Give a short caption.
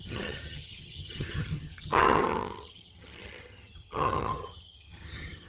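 A rock climber breathing hard in irregular loud exhalations while pulling through hard moves, with scuffs and knocks of hands and shoes on the rock.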